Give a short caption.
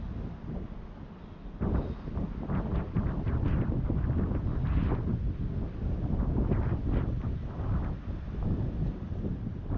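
Street traffic with wind buffeting the microphone, a dense low rumble throughout.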